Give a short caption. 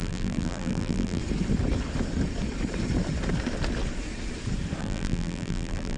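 Trek Fuel EX 7 full-suspension mountain bike ridden along a wet, sandy trail: a steady rush of wind on the action camera's microphone, tyre noise, and frequent knocks and rattles over bumps.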